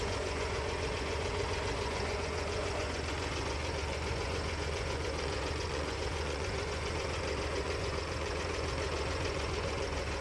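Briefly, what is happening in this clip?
Fendt Farmer 2 DE vintage tractor's diesel engine running steadily as the tractor is driven, heard from the driver's seat.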